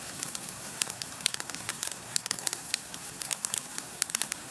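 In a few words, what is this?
crackle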